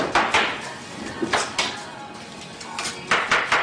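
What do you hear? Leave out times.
Knife chopping a watermelon rapidly on a cutting board.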